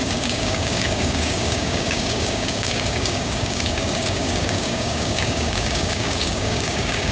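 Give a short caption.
Boneless chicken thighs sizzling and frying in their own fat in a skillet as they brown, with a few sharp pops.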